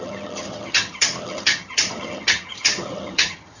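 Kemppi MIG/MAG welder switched on with a click, its transformer humming steadily, with about seven sharp clicks at its front-panel controls as it powers up. The welder, just repaired with a new transformer, comes back to life.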